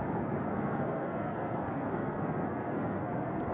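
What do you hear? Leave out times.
Su-25 attack jets flying past in formation, their engines making a loud, steady roar.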